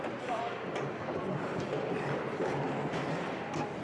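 Ice hockey arena ambience: a steady noisy background in the rink with indistinct voices echoing and a few short, sharp knocks.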